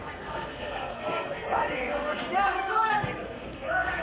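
Several spectators' voices talking over one another near the microphone: indistinct overlapping chatter in the stands of a football stadium.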